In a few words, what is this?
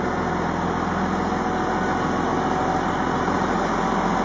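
tractor engine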